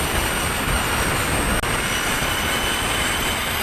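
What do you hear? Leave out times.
Makita 5806 circular saw, mounted upside down as a table saw, running at speed while its blade cuts through laminated board.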